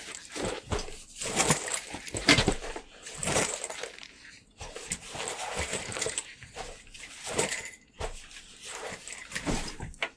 me pulling things out of a large backpack repeatedly to simulate removing some sort of item from a cloth container. recorded at my desk.